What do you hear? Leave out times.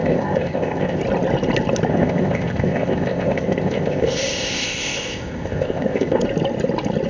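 Scuba diver breathing through a regulator underwater.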